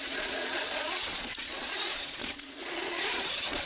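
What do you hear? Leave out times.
Radio-controlled rock crawler's electric motor and gear train running with a steady whine, heard close up from a camera mounted on the crawler, with sharp knocks and scrapes as it crawls over rocks.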